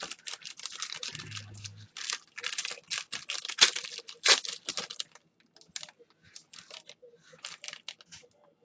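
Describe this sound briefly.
Foil trading-card pack wrappers being torn open and crinkled by hand, in repeated bursts of crackling with short pauses between them.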